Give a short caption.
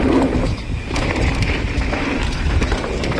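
Commencal Meta mountain bike rolling fast downhill over rock slab and loose dirt: a steady rumble of tyres on the trail, broken by many short clicks and knocks as the bike rattles over bumps.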